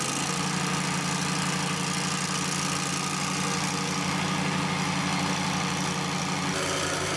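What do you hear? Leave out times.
Combustion engine of an agria 9500 remote-controlled track mower, which drives a generator for its electric track motors, running under load while its underbody blade mows tall grass and scrub.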